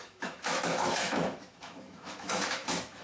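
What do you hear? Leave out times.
Kitchen handling sounds: a run of irregular knocks and clatter.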